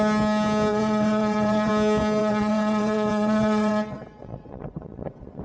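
A tanker's ship horn sounding one long, steady, deep blast that cuts off about three and a half seconds in, given as a salute.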